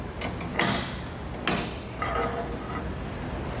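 Steel pipe cheater bar being worked off the handle of a lever-type chain binder: metal scraping about a second in, then a sharp metallic knock.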